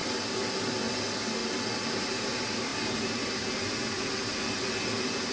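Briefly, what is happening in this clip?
Drilling machine running steadily, its spindle turning a 3.2 mm twist drill that is boring down into a metal block and steel shaft, throwing out small chips.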